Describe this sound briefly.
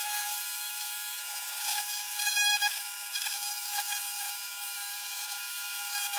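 Pressure washer spraying.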